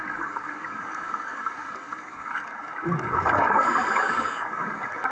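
Scuba regulator breathing and bubbles heard underwater through a camera housing: a steady watery hiss, with a louder swell of exhaled bubbles about two and a half seconds in that fades after a second or two.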